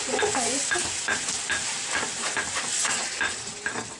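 Pork trotters sizzling as they fry in a wok-shaped metal pan, with a spoon stirring and knocking against the pan about two or three times a second.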